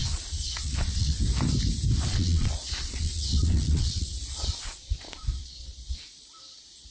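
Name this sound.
thrush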